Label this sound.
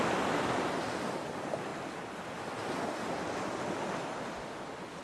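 ocean waves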